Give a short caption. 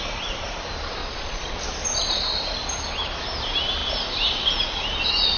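Birds calling with short, high-pitched notes in quick clusters over the steady rush of water flowing over rocks in a forest stream.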